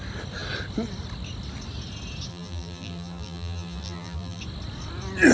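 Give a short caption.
Crickets chirping steadily in the background.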